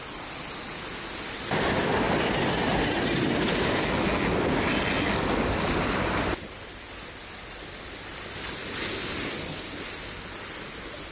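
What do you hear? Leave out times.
Small waves breaking and washing over shoreline rocks.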